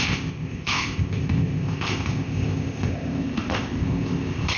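Sharp clicks and taps of a screwdriver against the Tefal steam iron's plastic housing as it is pried apart, about half a dozen spread out, the loudest right at the start, over a steady low hum.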